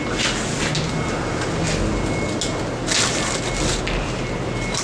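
Rosemary sprigs rustling and brushing as they are handled, in a series of short rustles with a couple of sharper clicks.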